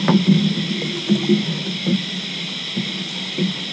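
Scattered light knocks, taps and rustling from people moving and handling gear in a small boat, over a steady high-pitched hiss.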